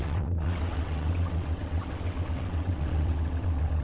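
Steady low hum with rushing water and wind as a sailing catamaran moves through open sea, its wake foaming astern.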